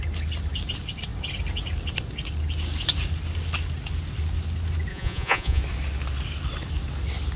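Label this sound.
ambience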